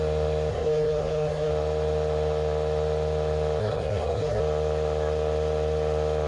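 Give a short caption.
Ford Puma Rally1's turbocharged four-cylinder engine idling at one steady pitch, with no revving.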